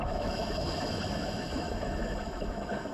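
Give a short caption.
Underwater sound of a scuba diver breathing through a regulator.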